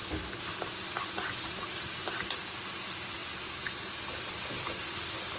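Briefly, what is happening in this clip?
Diced vegetables sizzling in oil in a non-stick wok while a spatula stirs and scrapes them, with scattered light taps of the spatula against the pan.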